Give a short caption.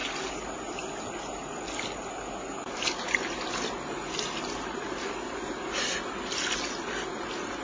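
Water trickling briefly as a container is dipped in the river.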